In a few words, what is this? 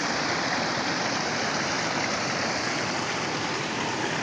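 river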